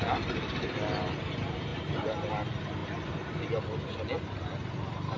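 A man speaking in short phrases over the steady low hum of an idling engine.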